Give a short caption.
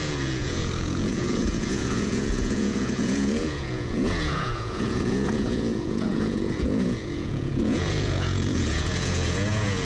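Yamaha YZ250 two-stroke dirt bike engine revving hard and easing off over and over.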